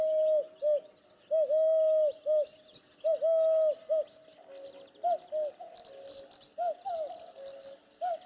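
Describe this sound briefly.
Cupped-hand whistle: a man blowing into his cupped hands to make low, dove-like hooting coos.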